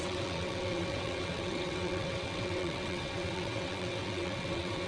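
Steady background hum and hiss of a small room, unchanging, with a few faint constant tones.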